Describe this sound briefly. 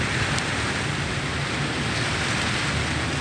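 Steady rain falling, an even continuous hiss, with a low rumble underneath.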